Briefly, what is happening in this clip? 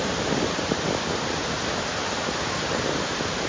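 Ocean surf breaking and washing up over the sand, a steady rush of noise.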